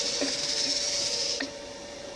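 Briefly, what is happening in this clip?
Small robot's electric drive motors whining as it drives across the maze floor.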